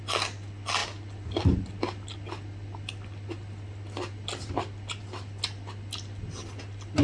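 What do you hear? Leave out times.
Close-up wet chewing and crunching of a person eating stewed beef foot and a fresh green chili, with sharp clicks and a few louder bites.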